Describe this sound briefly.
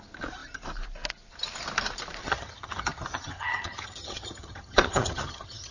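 A safety harness being pulled out of a car and handled: rustling straps and small clinks and clicks of metal buckles.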